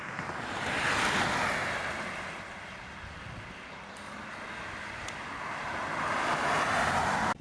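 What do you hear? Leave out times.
BMW E39 525d's straight-six turbodiesel engine on its stock exhaust, the car driving past several times, each pass swelling and fading away.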